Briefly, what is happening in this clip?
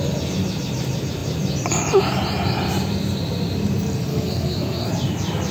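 Outdoor ambience: a low steady hum under runs of quick, high repeated chirps.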